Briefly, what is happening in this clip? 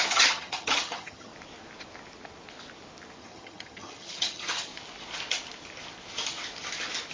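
Ragdoll cat crunching dry kibble from a ceramic bowl.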